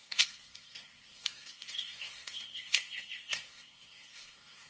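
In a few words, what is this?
bird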